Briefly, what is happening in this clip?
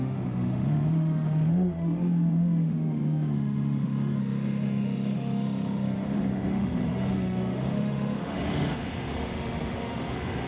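Supercar engines, among them a Lamborghini Aventador's V12, running at low speed as cars roll past one after another in street traffic.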